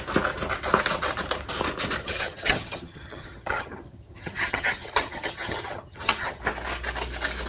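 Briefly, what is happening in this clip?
Scissors cutting out printed paper pictures: a steady run of quick snips and paper rustling.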